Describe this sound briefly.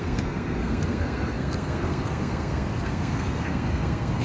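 Steady city street traffic noise rising from busy Canal Street below.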